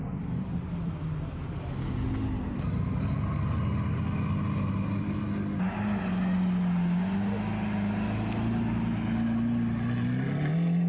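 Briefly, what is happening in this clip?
Supercar engines accelerating hard.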